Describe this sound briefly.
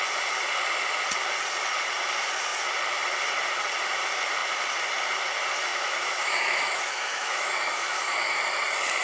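Steady hiss with faint steady high tones and no distinct events: background noise at the workbench.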